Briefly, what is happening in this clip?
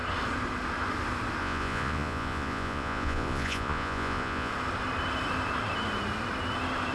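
Jet ski engine running steadily at speed, its pitch dipping briefly a few times as the throttle eases, over heavy wind buffeting and rushing water.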